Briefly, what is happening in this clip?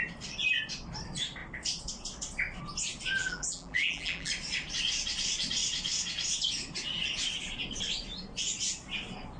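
Nightingales singing.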